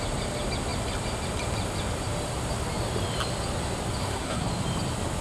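Outdoor yard ambience: a steady low background rumble with faint, short, high chirps, including a brief falling chirp about three and a half seconds in.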